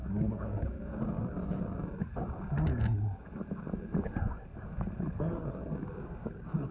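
Scuffing and rustling of a person moving on sandy ground and getting up after crawling, with a low wind rumble on the microphone and a few short wordless vocal sounds.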